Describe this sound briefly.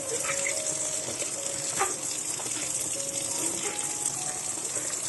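Kitchen tap running into a stainless steel sink.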